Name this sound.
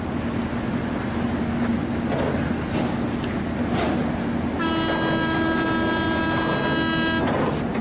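ship horn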